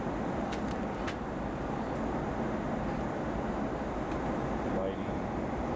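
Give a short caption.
Steady airliner cabin noise inside an Airbus A330-300: a constant hiss and rumble with a few faint clicks scattered through.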